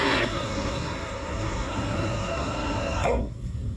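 Motorized hydraulic scissor lift running faintly as it raises the tabletop: a low steady hum with a few thin whining tones, starting about half a second in and stopping abruptly just after three seconds.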